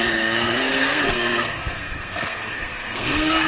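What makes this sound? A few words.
dirt bike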